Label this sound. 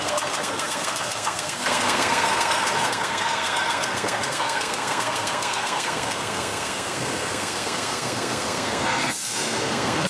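factory machinery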